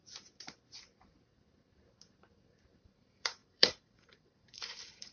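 Taco seasoning being handled and shaken out over a pot of chicken-and-rice filling: a few light clicks, two sharp clicks about three and a half seconds in, then a quick, rapid rattle of the seasoning being shaken from its container.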